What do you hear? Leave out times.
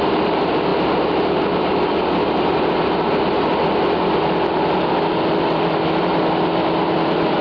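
Detroit Diesel Series 50 inline four-cylinder diesel of an RTS transit bus running steadily under way, its engine note creeping slowly up in pitch as the bus gathers speed.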